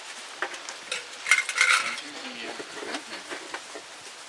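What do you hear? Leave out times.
Scattered clinks, taps and rustles of tableware and food packaging being handled.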